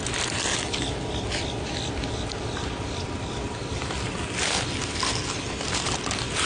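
Dry leaves and grass crunching and crinkling, with a few short sharper crunches spread through, over a low steady rumble.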